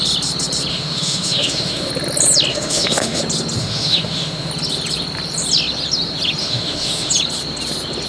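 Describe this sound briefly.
Wild birds calling over a steady, high-pitched insect drone.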